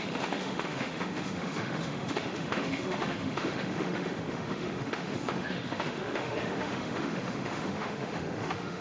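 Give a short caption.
Freight train tank cars and boxcars rolling past, steel wheels clicking and rattling over the rail joints.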